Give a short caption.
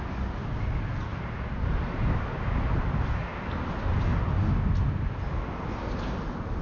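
Road traffic noise on a city street.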